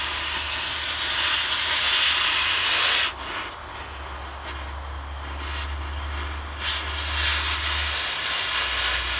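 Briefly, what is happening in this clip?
Oxy-fuel cutting torch hissing loudly as its cutting jet burns through the steel of a truck frame.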